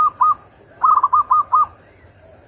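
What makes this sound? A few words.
zebra dove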